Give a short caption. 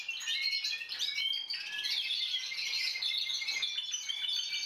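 A roomful of caged Timbrado Español canaries singing at once, many overlapping trills and chirps with no break.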